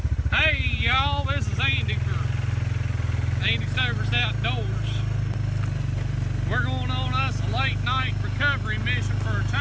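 A small off-road vehicle's engine running steadily with a low, even hum while it is driven along a rough trail, with a voice heard over it.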